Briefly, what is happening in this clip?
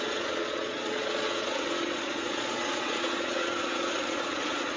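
Cloth rubbing against a phone's microphone as the phone is pressed against and moved over a jumpsuit, a steady scratchy noise.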